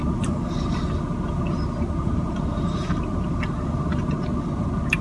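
Steady low hum inside a car's cabin, with a few faint small clicks.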